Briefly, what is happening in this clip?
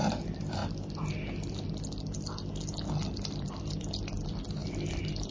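Thick chicken curry gravy simmering in a kadhai on a low flame: many small bubbles popping and plopping.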